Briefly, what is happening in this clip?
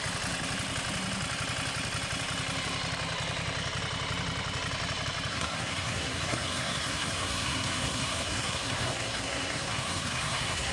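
Ducati Scrambler Sixty2's 399 cc air-cooled L-twin running through its stock exhaust.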